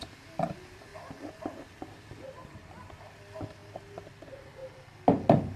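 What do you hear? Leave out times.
Grated apple being scraped from a plastic container into a frying pan with a silicone spatula: soft scrapes and light taps.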